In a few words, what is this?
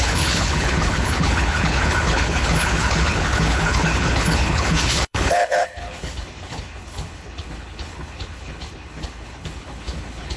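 steam traction engine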